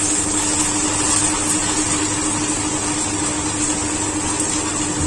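A sabudana (sago) patty sizzling in hot oil in a shallow pan. The sizzle comes up as the patty is slipped in and then runs on steadily.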